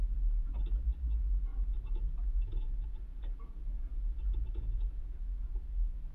Sirutėnai, Lithuania, rusty barbed wire
A fragment od barbed wire, probably even from soviet times. Contact microphones recording.